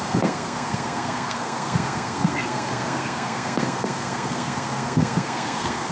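Two sharp knocks of a baseball bat meeting pitched balls, one about half a second in and a louder one about three and a half seconds in, over a low outdoor background.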